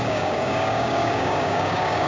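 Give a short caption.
Two sprint cars' V8 engines running on a dirt oval just after being push-started, their pitch wavering up and down as they circle the track.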